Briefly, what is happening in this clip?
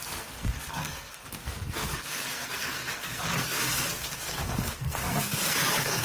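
Plastic wrapping of a roll-packed foam mattress rustling and crinkling as it is pulled off and unwrapped.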